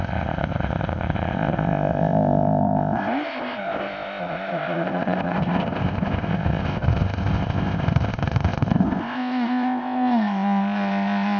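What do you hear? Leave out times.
Infiniti G37 sedan's 3.7-litre V6 heard close to its SOHO 3-inch single-exit exhaust with resonated test pipes while driving at road speed, over steady tyre and wind noise.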